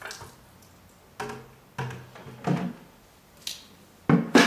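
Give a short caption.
Hand car wash: a plastic bucket of soapy wash water being handled, knocked and tipped, with water sloshing and splashing out.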